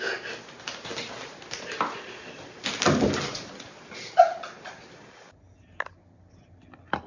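Plastic shower curtain rustling and its metal rings clattering along the rod as a cat climbs it, with a loud rustling thump about two and a half seconds in. After a break, two sharp clicks.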